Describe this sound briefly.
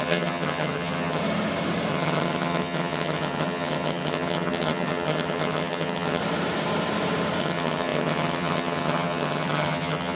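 Diesel engines of a Hitachi hydraulic excavator and a dump truck running steadily as the excavator digs river gravel and swings its full bucket over the truck bed.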